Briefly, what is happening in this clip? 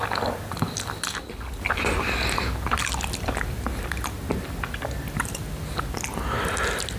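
Close-miked wet chewing and lip smacking of a mouthful of rice and chickpea curry, with the soft squish of fingers working the rice and gravy.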